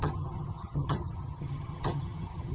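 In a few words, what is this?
clock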